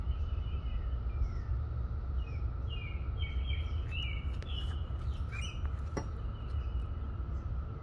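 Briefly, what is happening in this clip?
Steady, even-pitched drone of a periodical cicada chorus.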